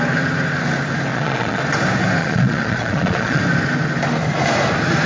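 Jeep Wrangler's engine running steadily at low revs as it crawls over rock, a low drone with no revving.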